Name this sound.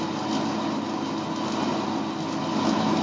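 lathe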